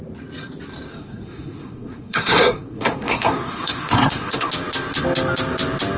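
Gas hob burner's spark igniter clicking rapidly, about five or six clicks a second for some two seconds, stopping as the burner lights. A single loud clank comes about halfway in, before the clicking.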